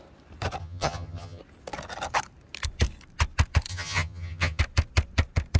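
Aluminum roof flashing being handled and worked: scattered knocks and scrapes, then from about three seconds in a fast, even run of sharp clicks, about five a second.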